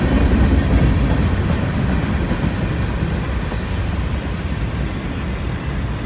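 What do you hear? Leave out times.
BNSF manifest freight cars rolling past.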